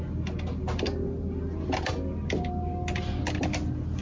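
Irregular light clicks of keys being pressed at a desk, over a faint steady low hum.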